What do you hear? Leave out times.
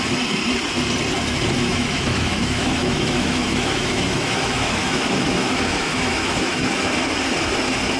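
Steady engine and road noise heard from inside a moving vehicle travelling at an even speed, with a constant low hum under it.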